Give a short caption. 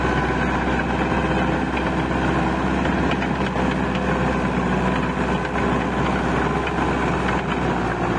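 Massey Ferguson 185 tractor fitted with paddy tracks, its four-cylinder diesel engine running steadily as it drags a levelling board through flooded paddy mud.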